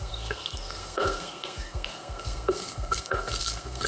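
Scattered soft taps and clicks as chopped green seasoning is tipped and scraped out of a plastic food processor bowl onto raw rabbit pieces in a glass bowl, with the sharpest tap about a second in.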